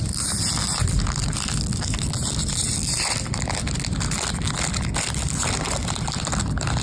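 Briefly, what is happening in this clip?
Plastic wrapper of a Topps baseball card pack crinkling and tearing as it is ripped open by hand, an irregular run of sharp crackles.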